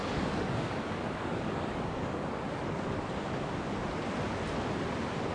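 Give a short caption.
Whitewater rapids rushing and churning steadily around an inflatable kayak, with some wind buffeting the microphone.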